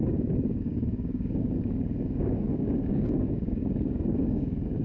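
Off-road motorcycle engine running steadily on a rough dirt track, heard close up from the rider's own bike as a dense low rumble, with a couple of faint ticks.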